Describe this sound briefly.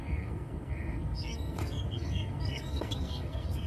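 Tennis ball being struck by rackets and bouncing on a hard court during a rally.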